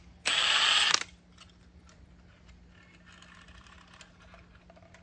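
A sharp click, then a power tool spins a socket for just under a second, backing the threaded plug out over the inlet filter of a John Deere hydraulic pump. Faint metal clicks and rattles follow as the loosened plug and its spring are worked out.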